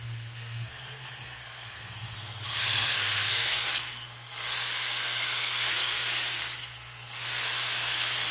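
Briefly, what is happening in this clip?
Dyson Airstrait blowing hot air through wet hair to dry and straighten it.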